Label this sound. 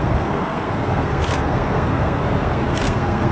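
ambient noise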